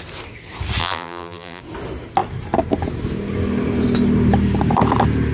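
Pieces of brick being set into the plastic bed of a toy dump truck: a few light knocks and scrapes, then a sharp clack about five seconds in. A low steady hum runs underneath in the second half.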